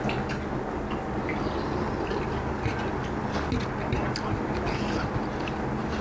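A person eating with their hands, mouth close to the microphone. There is a short sip from a bowl of soup right at the start, then chewing with scattered small clicks and lip smacks.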